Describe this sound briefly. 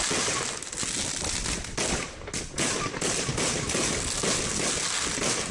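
Fireworks going off in quick succession.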